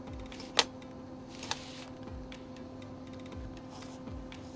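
Light clicks of 3D-printed plastic kit pieces being handled on a cutting mat: one sharp click about a second in and a softer one shortly after, over a steady low hum.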